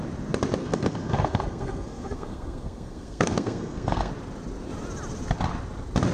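Aerial fireworks shells bursting: several sharp booms at irregular intervals, with a continuous low rumble between them.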